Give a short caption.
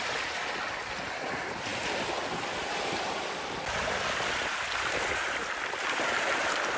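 Small saltwater waves breaking and washing over a beach of rounded pebbles, a continuous rushing surf.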